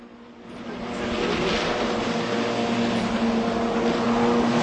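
Jet ski engine running at high revs, swelling in about a second in and then holding steady.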